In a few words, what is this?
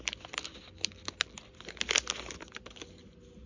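plastic wrapper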